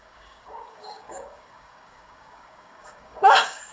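A quiet stretch with a few faint, soft voice sounds, then a short, loud burst of a woman's laughter near the end.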